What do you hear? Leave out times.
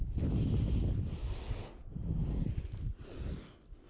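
Wind rumbling on the camera microphone, with irregular rustling and scraping of pine branches and bark as a climber moves near the top of the tree.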